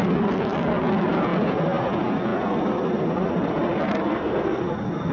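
Sukhoi Su-35 fighter in flight, its twin AL-41F1S turbofan engines giving a steady, deep jet rumble.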